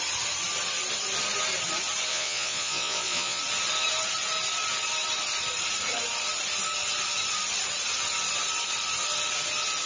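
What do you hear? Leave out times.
Power tool grinding stainless steel: a loud, steady hissing rasp over a motor whine that wavers in pitch, starting abruptly.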